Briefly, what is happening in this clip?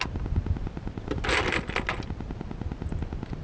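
Small metallic clicks and rattles of cartridges being handled and pressed into an AR-15 magazine, with a few short, louder rattling clusters spread through.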